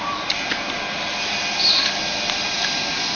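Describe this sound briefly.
Steady background hum of room noise with a few faint light clicks of a spoon and fork against a plate while eating.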